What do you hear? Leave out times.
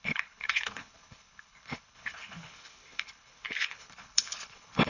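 Quick clicks and light rattles of plastic and metal being handled: a refrigerator water inlet valve assembly and its sheet-metal bracket turned over and worked by hand.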